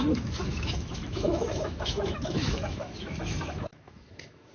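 Chickens clucking, with scattered clicks and rustles. The sound cuts off abruptly about four seconds in, leaving only faint room noise.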